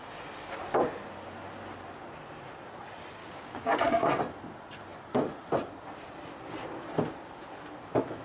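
Heavy treated-pine sleepers knocking against each other and the timber frame as they are handled into place: a single knock, a quick clatter of knocks about three and a half seconds in (the loudest moment), then several separate knocks.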